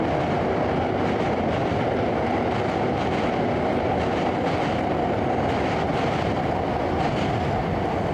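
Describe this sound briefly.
A loud, steady droning rumble of engine noise with no rise or fall.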